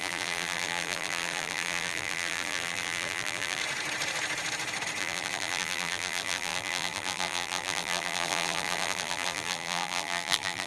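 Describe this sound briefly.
Brother PR1000e 10-needle embroidery machine running, stitching out appliqué lettering.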